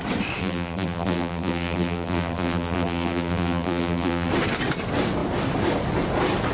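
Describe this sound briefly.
Small narrow-gauge sugar-mill steam locomotive drawing a train of loaded cane wagons slowly past.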